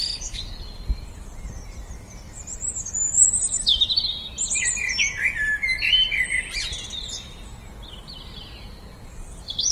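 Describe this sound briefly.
Songbirds singing and calling.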